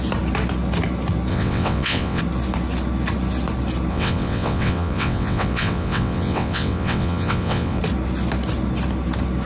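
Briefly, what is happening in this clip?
A deck of oracle cards being shuffled overhand by hand: a quick, uneven run of soft card slaps and clicks, with a few sharper snaps.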